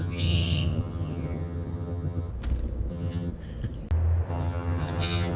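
Wild birds giving short calls and chirps, busiest near the end, with a few knocks and one brief low thump a little past the middle.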